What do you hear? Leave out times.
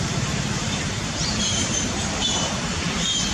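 Baby macaque giving a series of short, high-pitched squeaks while it sucks milk from a bottle.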